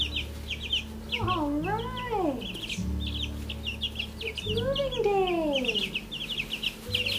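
Two-week-old chicken chicks peeping rapidly and continuously, many short high peeps overlapping. Around two and five seconds in, a longer call slides up and down in pitch over the peeping.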